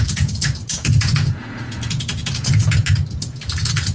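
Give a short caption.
Typing on a computer keyboard: quick bursts of keystrokes separated by short pauses.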